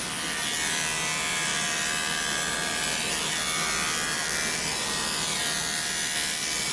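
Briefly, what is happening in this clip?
Wahl Arco cordless animal clipper running with a steady buzz, fitted with a #2 (3/8-inch) guard comb over its 5-in-1 blade set to 40, clipping through a poodle's coat.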